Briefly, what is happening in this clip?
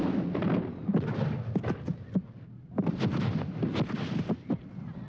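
Fireworks display: aerial shells and rockets going off in a dense barrage, loud bangs following one another in quick succession.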